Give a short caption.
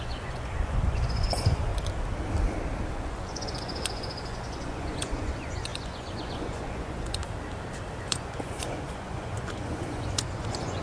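A few small, sharp clicks now and then over a quiet background: a dog toenail trimmer snipping at the white tip of a quail's overgrown upper beak, taking several tries because the clippers are not very sharp. Faint short bird chirps come in between.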